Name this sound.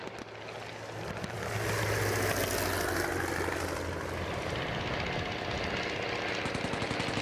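aircraft engine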